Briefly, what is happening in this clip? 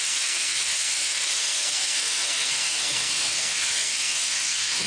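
Victorian Railways R class steam locomotive venting steam.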